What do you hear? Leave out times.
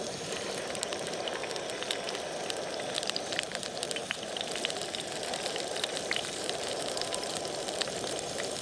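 Whole trout frying in hot oil in a pan on a portable camp stove: steady sizzling with scattered crackles over the stove burner's constant roar.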